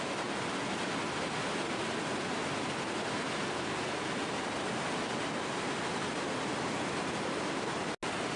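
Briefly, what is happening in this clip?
Waterfall rushing steadily, water pouring over a weir and cascading down a rocky gorge.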